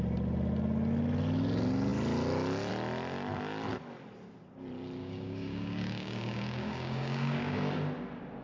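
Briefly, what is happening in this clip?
Gumpert Apollo Sport's twin-turbo V8 cold-starting.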